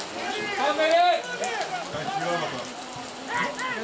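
Indistinct shouting voices at an outdoor football match, loudest about a second in and again near the end, with a light patter of rain underneath.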